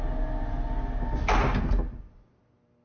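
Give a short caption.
Elevator machinery running with a loud, steady hum and deep rumble.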